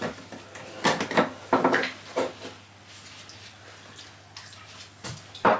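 Small metal carburetor parts clinking and knocking against each other and the workbench as they are handled and wiped clean. The clinks come in several short clusters, the loudest near the end.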